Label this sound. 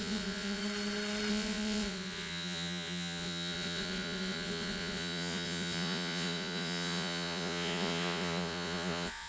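quadcopter drone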